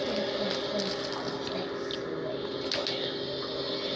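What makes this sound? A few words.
candy wrapper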